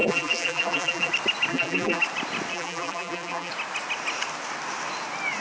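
A bird calling a long, even series of short high notes, about six a second, fading out about four seconds in, with a short sliding call near the end. A few soft thumps near the start.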